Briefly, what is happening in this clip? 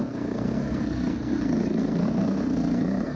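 Husqvarna 701 Enduro's single-cylinder four-stroke engine running under way off-road, its revs rising and falling again and again as the throttle is opened and closed.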